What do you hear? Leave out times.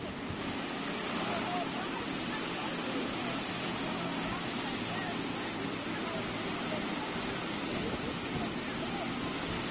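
Steady rush of water pumped at speed up the sloped surface of an artificial sheet-wave surf ride, breaking into white water.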